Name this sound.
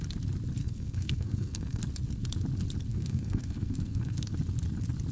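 crackling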